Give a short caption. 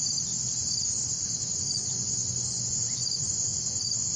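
Steady high-pitched insect chirring, like a cricket chorus.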